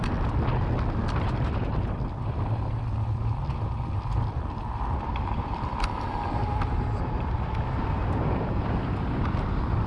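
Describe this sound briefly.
Wind rumbling on the microphone of a moving bicycle along with street traffic noise.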